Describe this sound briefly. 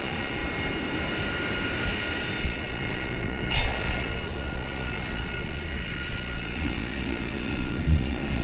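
AV-8B Harrier II's Rolls-Royce Pegasus turbofan running on the ground: a steady high whine of several tones over a continuous jet rush.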